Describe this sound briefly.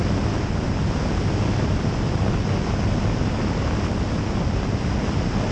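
Jabiru J160 light aircraft in flight: its four-cylinder Jabiru engine and propeller running at a steady drone, under heavy wind noise rushing over the microphone.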